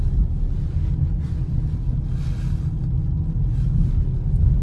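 Steady low rumble of a car driving slowly, heard from inside the cabin: engine and tyre noise with a faint hiss that rises and falls.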